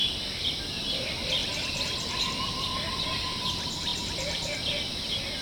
種瓜路4-2號, TaoMi Li, Puli Township - Early morning
Crowing sounds, Bird calls, Early morning
Zoom H2n MS+XY